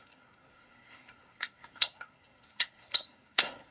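Sharp metallic clicks and clinks from plumbing hand tools and fittings being handled: about six short knocks in the last two and a half seconds, a couple with a brief high ring.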